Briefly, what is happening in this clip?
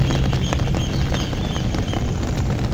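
Steady heavy rain, with many small drop hits close by.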